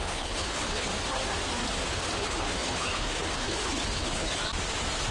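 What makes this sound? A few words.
outdoor ambience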